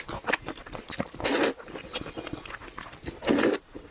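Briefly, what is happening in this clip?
Close-miked eating of spicy instant noodles.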